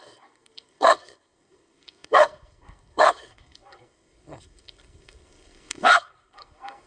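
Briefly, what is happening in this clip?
A dog barking over and over in short, sharp barks.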